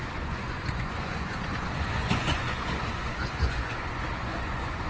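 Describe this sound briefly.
HO scale model diesel locomotive running on track: a steady rumble of motor and wheels on rail, with a few small clicks.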